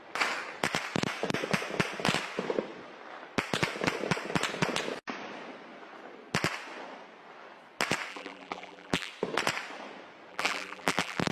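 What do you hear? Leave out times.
Gunfire.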